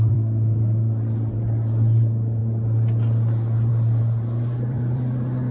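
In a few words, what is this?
boat motor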